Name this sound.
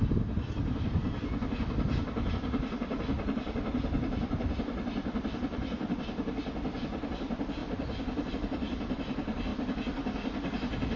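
train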